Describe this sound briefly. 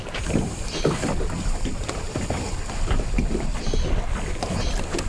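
Harbour water lapping and slapping against a moored small boat and the concrete quay, with frequent small knocks from the boat, over a low steady rumble of wind.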